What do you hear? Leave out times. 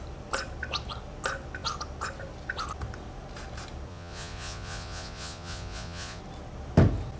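A run of small clicks and taps from parts being handled on a workbench, thinning to softer ticks.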